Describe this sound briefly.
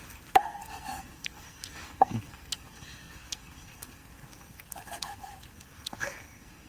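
Large kitchen knife slicing cooked cow stomach on a round wooden cutting board: irregular sharp taps of the blade meeting the board.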